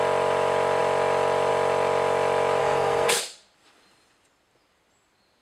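A motor-driven machine running at a steady pitch for nearly four seconds, then cut off abruptly with a short sharp burst of noise at the end.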